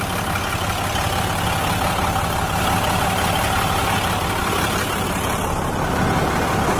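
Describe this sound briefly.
Diesel engine of a 1999 International 3800 school bus idling steadily, heard up close at the open engine bay.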